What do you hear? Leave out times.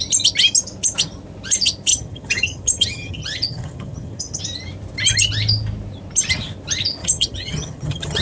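European goldfinches chirping and twittering: short, high, quick calls in scattered bursts.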